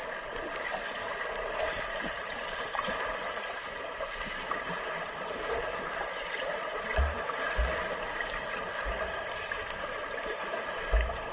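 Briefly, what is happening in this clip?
Swimming-pool water heard with the microphone underwater: a steady muffled rushing hiss.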